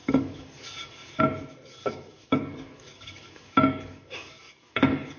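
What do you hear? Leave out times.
Wooden rolling pin rolling out dumpling wrappers on a stone countertop.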